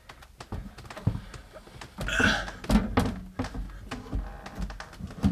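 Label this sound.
drill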